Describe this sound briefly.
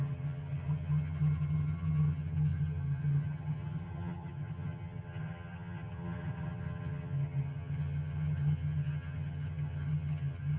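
Motorcycle engine under way.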